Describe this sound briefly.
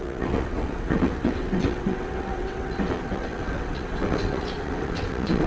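Nagoya Municipal Subway 3000 series train, an armature-chopper-controlled electric train, heard from inside the car while running along the track, with a steady rumble and wheels clicking over rail joints.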